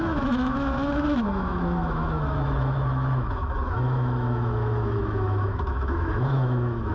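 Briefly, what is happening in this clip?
Suzuki Hayabusa inline-four motorcycle engine in a Volkswagen Beetle autocross car, heard from inside the cockpit, revving up and down hard through gear changes.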